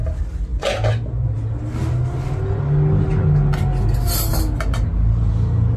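Dishes and utensils clinking and knocking: one sharp clack about half a second in, then a quick cluster of clinks near the end, over a steady low hum.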